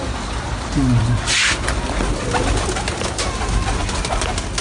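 Domestic pigeons in a loft: one low coo about a second in, followed by a short rustling burst and scattered light clicks over a steady low hum.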